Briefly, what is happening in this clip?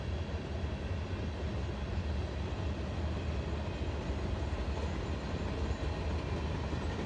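Freight cars of a manifest train rolling past, a steady, even noise of steel wheels on the rails that holds level throughout.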